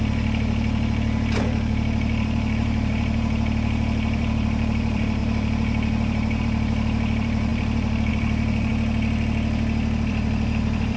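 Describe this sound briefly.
Kubota BX-series compact tractor's diesel engine idling steadily.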